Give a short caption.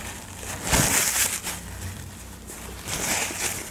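Close-up eating sounds: biting, chewing and crunching fried chicken, with scattered small clicks and crackles.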